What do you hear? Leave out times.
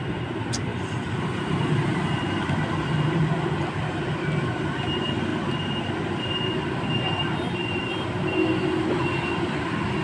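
Steady roadside street noise: a constant hum of passing traffic, with faint voices now and then.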